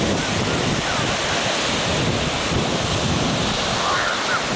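Sea surf breaking on a sandy beach, a steady rushing wash, with gusty wind buffeting the microphone.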